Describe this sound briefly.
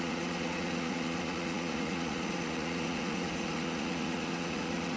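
CNC milling machine spindle running at a constant speed, turning a brass workpiece as a lathe spindle: a steady mechanical hum with several fixed tones.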